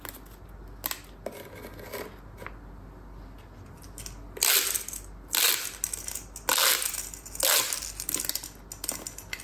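Corrugated plastic pop tubes being stretched and bent, crackling and popping as their ridges snap open and shut. There are small clicks at first, then four loud crackles about a second apart in the second half, then smaller clicks again.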